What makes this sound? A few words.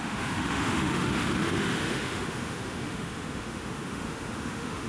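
ocean waves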